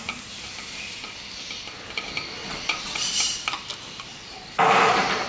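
Light clicks and rattles of a plastic wall switch plate and its wires being handled, with one louder thump just before the end that fades over about a second.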